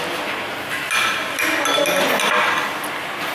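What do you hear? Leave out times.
Cutlery and dishes clinking: about ten sharp, irregular clinks with short ringing, like spoons and chopsticks striking bowls and plates while eating.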